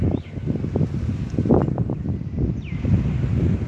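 Wind buffeting the microphone: a low, uneven rumble that comes and goes in gusts.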